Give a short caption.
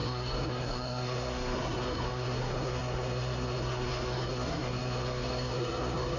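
Kohler 17 hp diesel engine on a Wood-Mizer LT15 sawmill running.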